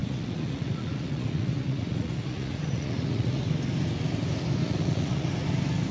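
Steady road-traffic rumble, with a passing vehicle swelling louder about four seconds in.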